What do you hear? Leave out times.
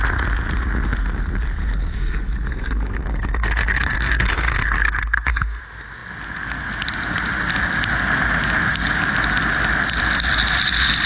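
D&S IQ soft-touch automatic car wash working over a car: water spraying and rotating foam brushes sweeping the body, a steady rushing wash noise.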